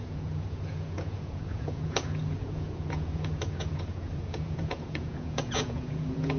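Scattered, irregular light clicks and ticks, a few every second, over a steady low hum. Near the end a faint tone rises slightly.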